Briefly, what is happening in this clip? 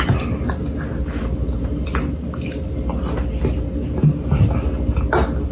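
A fork clinking and scraping against a plate, mixed with chewing, in many short irregular clicks. A faint steady hum runs underneath.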